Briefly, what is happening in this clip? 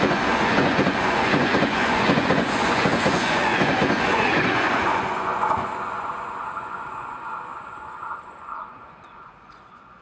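A train passing through the station, heard from the underpass.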